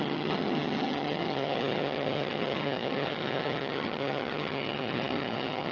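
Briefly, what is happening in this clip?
Electric multiple-unit (EMU) local train running past at speed: a steady rumble of wheels on rails that eases slightly.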